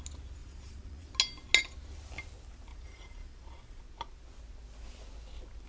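Light metallic clicks and clinks of a piston, steel piston pin and connecting rod being handled and fitted together, two sharper clicks about one and a half seconds in, over a low steady hum.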